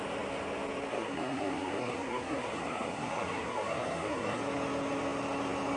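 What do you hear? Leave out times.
Road traffic: a vehicle passes close by.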